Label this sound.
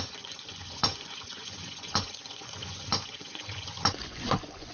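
knocking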